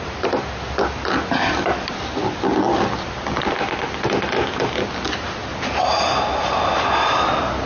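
Steel hand tool tapping and scraping on a rust-seized screw head in a wooden plane body, light clicks as the tool slips on the screw, which does not budge. Near the end comes a quick run of about half a dozen sharp, ringing metal-on-metal strikes, about four a second.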